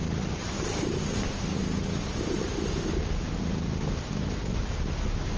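A grey-and-white domestic cat purring steadily while being stroked: a low, continuous rumble that swells and eases in short cycles.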